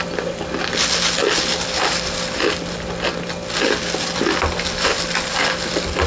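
Close-up chewing of crispy fried chicken wing meat, with the crinkling of a thin plastic food glove, heard as a string of short crackles, thickest a second or two in.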